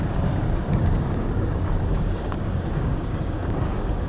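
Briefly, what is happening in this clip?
Car driving along a rough unpaved road, heard from inside the cabin: a steady low rumble of engine and tyres.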